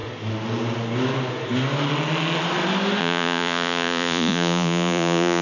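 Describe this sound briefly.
Renault Clio Sport rally car's four-cylinder engine revving hard, its pitch climbing and dropping again and again through gear changes and braking.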